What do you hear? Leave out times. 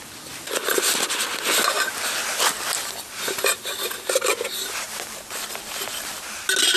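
Camping cook kit being unpacked and set out.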